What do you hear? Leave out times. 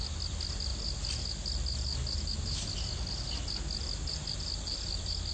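Insects chirping outdoors.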